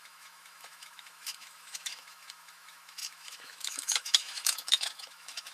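Light, irregular clicks and taps from handling a small circuit board, its wires and a soldering iron during soldering, thickest about three and a half to five seconds in, over a faint steady hum.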